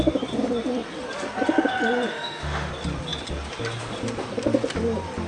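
Racing pigeons cooing repeatedly, a series of low coos.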